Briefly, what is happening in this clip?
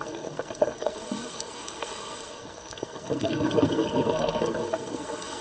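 Scuba regulator breathing heard underwater.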